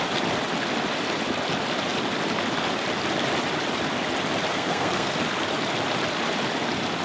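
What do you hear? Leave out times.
Water rushing down a chute into a round stone basin and churning steadily in a whirlpool, a natural washing machine.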